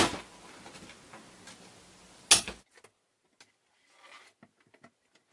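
A white photo umbrella being handled and opened: two loud rustling bursts, one just after the start and one just under two and a half seconds in, then faint clicks and a short rustle as it is fitted to a light stand.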